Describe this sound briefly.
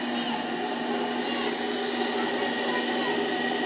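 Electric mixer grinder's motor running steadily at speed, a loud even whir with a constant low hum.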